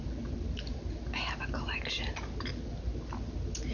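Soft whispering, with a few small clicks scattered through it.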